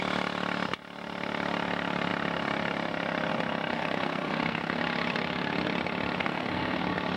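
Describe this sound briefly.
An engine running steadily at an even pitch.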